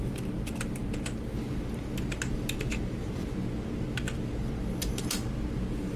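Keys tapped on a computer keyboard in short, irregular clusters, with one louder click about five seconds in, over a steady low hum.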